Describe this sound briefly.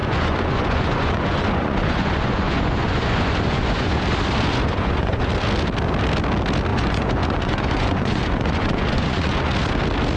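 Wind rushing steadily over the microphone of a moving motorcycle, with road and engine noise blended in underneath.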